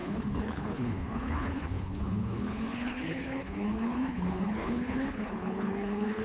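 Opel drag race car launching off the line and accelerating hard down the eighth-mile strip. Its engine pitch climbs and drops back again and again as it shifts up through the gears.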